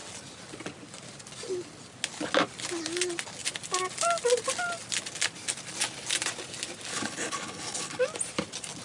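Tissue paper rustling and crinkling in short bursts as it is handled and pulled out of a handbag, with one sharper knock a little under a third of the way in.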